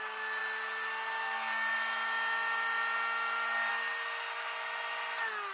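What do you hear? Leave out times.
ProStar HHM8204 82 mm electric hand planer running with a steady whine, freshly repaired and running smoothly, 'better than new'. It is still spinning up as the sound begins.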